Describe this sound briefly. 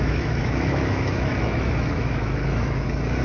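ATV (quad bike) engine running while being ridden, its pitch rising and falling with the throttle.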